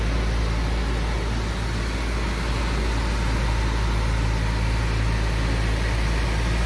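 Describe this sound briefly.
Cessna 172's piston engine and propeller running steadily in flight, heard from inside the cabin as a loud, even drone with a deep low hum.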